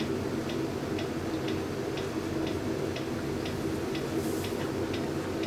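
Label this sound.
ticking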